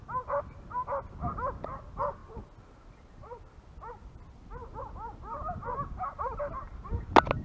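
A pack of hunting dogs baying and yelping in quick, repeated short cries, typical of hounds bringing a wild boar to bay. A single sharp knock near the end.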